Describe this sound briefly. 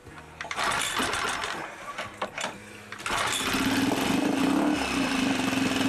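A LEHR 2.5 hp four-stroke propane outboard engine starting.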